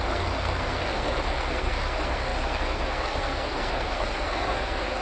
七腳川溪, Ji'an Township - Stream
Stream, Hot weather
Binaural recordings
Yongsheng Street, Hualien County, Taiwan